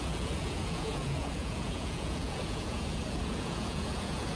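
Steady low engine rumble under a constant rush of wind and water noise.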